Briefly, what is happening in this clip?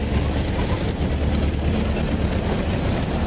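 Miniature park train with open passenger carriages rolling past on its track: a steady running noise of wheels and carriages with fine rapid clicking.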